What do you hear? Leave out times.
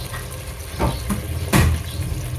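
Pot of sardines and Malabar spinach (alogbati) cooking in its broth, a steady sizzling hiss of the simmer. A few sharp knocks cut through it, one with a short metallic ring.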